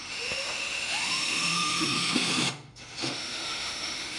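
Cordless drill/driver driving screws: the motor whines up in pitch during the first second, runs steadily, stops briefly just before the three-second mark, then starts again and keeps running.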